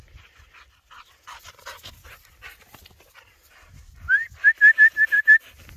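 Young Bavarian Mountain Hound giving a quick run of about seven short, high yips lasting just over a second, after a scatter of soft scuffling sounds.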